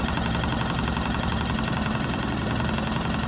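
Small outboard motor idling with a steady, even hum.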